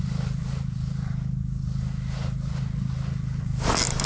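A steady low hum, with brief rustling and scraping noises starting near the end.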